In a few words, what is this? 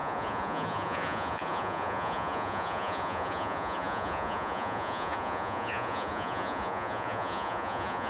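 songbird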